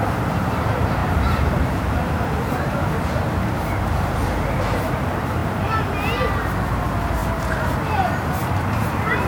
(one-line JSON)
{"title": "Behind the Waitrose carpark, just off London Road, Headington, Oxford, UK - Near London Road, listeing", "date": "2014-03-21 17:05:00", "description": "I am exploring the sounds of my commute. After I park at Barton, I walk down the very busy and noisy London road. This moment when I turn off that main road and start heading for the quiet backstreets is the first part of the journey where you can find details; you can hear individual footsteps, the sounds of birds, the sounds of someone working at the back of the supermarket. Yes, you can also hear the deep bass rumble of London Road, but it's interesting to find so much detail and variety even so close to that very noisy road. The wind was extremely strong on this day, sorry for the bass of the recordings, those Naiant X-X omnis don't do so well on a really breezy day...", "latitude": "51.76", "longitude": "-1.21", "altitude": "107", "timezone": "Europe/London"}